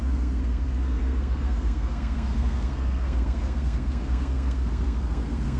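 Boat engine running steadily, a loud, even low drone.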